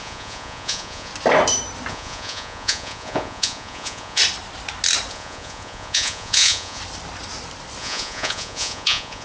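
Ratchet wrench clicking in short irregular bursts and metal tools knocking as the oil drain plug is screwed back in and tightened, with one louder knock about one and a half seconds in.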